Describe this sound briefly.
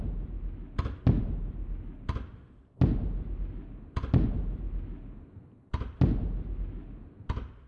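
Fireworks bursting.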